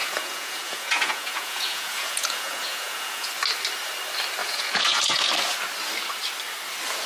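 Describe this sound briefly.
Hands working a large mass of bread dough: scattered soft clicks and taps.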